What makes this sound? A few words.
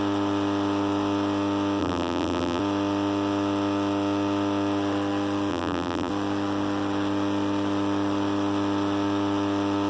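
street lamp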